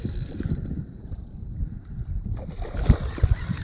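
Wind buffeting the microphone, an uneven low rumble, with a few soft knocks a little after halfway through.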